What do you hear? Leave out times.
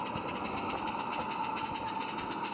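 Model live-steam narrow-gauge locomotive running, with steam hiss and wheel noise.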